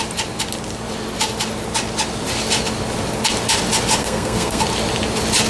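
Loose bird seed pattering and crackling faintly as a peanut-butter-coated cardboard roll is pressed and rolled through it on a plate: a scatter of small irregular ticks.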